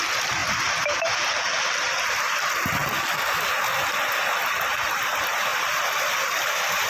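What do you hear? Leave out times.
Ocean surf breaking on a rocky shore and washing over the rock shelf: a steady, even rush of water.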